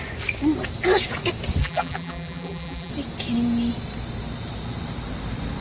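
A steady, high-pitched chorus of chirping insects such as crickets, with a few faint clicks and rustles in the first couple of seconds.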